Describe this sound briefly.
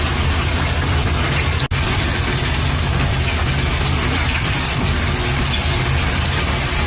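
Hot oil sizzling steadily in a wok with chilli flakes and garlic frying in it, stirred with a spoon.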